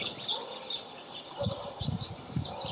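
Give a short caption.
Small songbirds chirping and calling around a feeder, short high notes scattered throughout, with occasional wing flutters and soft knocks as birds land and take off.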